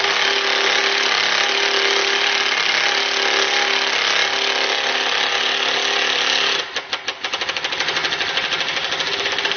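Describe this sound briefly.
20V DeWalt Atomic 3/8-inch cordless impact wrench hammering as it turns the worm-gear bolt of a truck brake slack adjuster, rotating an engine on a stand.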